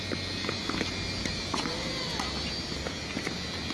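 Tennis balls being hit by rackets and bouncing on a hard court: several sharp pops at irregular intervals, over a steady low background hum.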